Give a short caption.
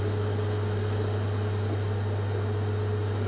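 EWM Tetrix microplasma welding arc burning steadily on thin sheet: an even low hum with a fainter higher tone over a soft hiss, unchanging throughout.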